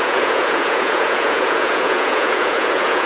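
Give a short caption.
River water flowing: a steady, even rush with no breaks or individual splashes.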